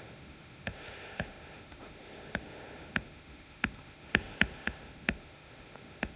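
A stylus tip tapping and ticking on an iPad's glass screen while handwriting: about a dozen faint, irregular clicks.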